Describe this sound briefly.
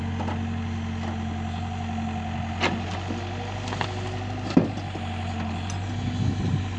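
Doosan mini excavator's diesel engine running as it digs soil, with scattered knocks and clanks from the work.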